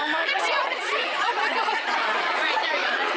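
Several people chattering and talking over one another close to the microphone, many voices overlapping at once.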